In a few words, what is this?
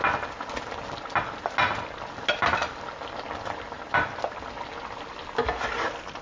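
spatula stirring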